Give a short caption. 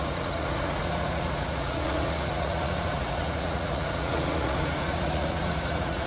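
Steady engine-like hum of running machinery.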